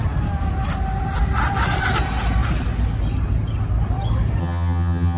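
Radio-controlled speedboat running fast across the water: a steady motor whine that wavers slightly in pitch as the boat moves, with a louder rushing burst about one and a half seconds in.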